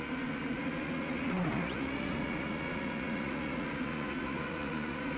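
A drone's electric motors and propellers whining steadily in several tones at once. Their pitch dips briefly and jumps back up about two seconds in as the drone changes speed.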